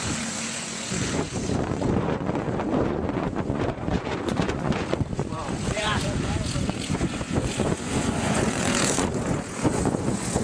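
Small engines of racing go-karts running at speed on the track, rising and falling in pitch as karts pass close by, with distant karts droning on around the circuit.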